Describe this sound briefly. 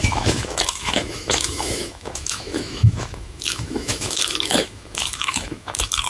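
Close-up eating of crispy pizza: irregular crunchy bites and chewing.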